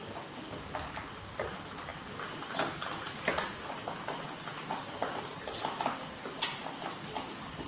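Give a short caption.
Rabbits chewing soft soursop fruit: an irregular run of small wet clicks and crunches, with a few sharper clicks standing out, over a steady high hiss.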